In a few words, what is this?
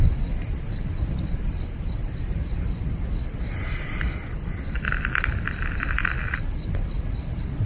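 cricket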